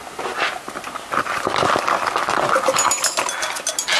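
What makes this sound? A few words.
plastic toys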